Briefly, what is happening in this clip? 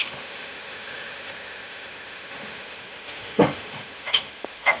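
Octopus adobo with long green chilies simmering in an aluminium pot: a faint, steady bubbling sizzle with scattered small pops and clicks.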